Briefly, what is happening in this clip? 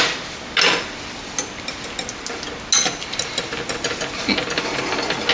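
Pepper mill being twisted to grind black pepper.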